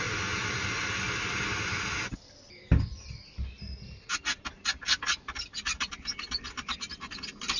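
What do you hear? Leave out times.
A hand-held gas blowtorch hisses steadily.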